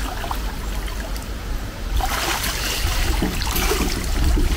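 River water flowing and trickling, with a steady low rumble beneath it.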